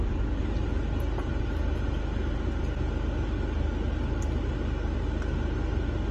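Skoda Superb 2.0 TDI four-cylinder diesel engine idling steadily, being warmed up for an oil change.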